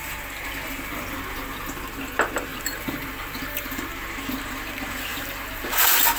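Steady faint hiss of kitchen activity by the stove, with one sharp knock about two seconds in and a loud burst of clattering and rustling near the end.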